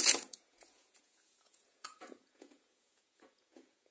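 Chocolate-bar wrapper crinkling briefly at the start, then faint scattered clicks and rustles as the bar is handled.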